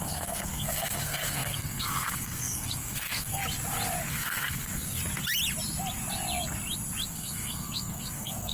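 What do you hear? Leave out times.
Outdoor rural ambience: a bird chirping over and over in short calls, with a steady high hiss behind it. Scattered sharp clicks and knocks come through.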